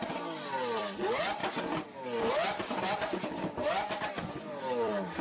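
Lamborghini Aventador's V12 engine being revved, its pitch shooting up and falling away slowly about four times.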